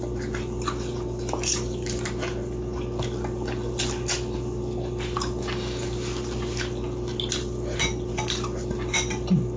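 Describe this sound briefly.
Eating sounds at a table: scattered clicks and light clinks of food being picked from a plate, with mouth sounds of chewing, over a steady low hum. A few brief low murmurs come through.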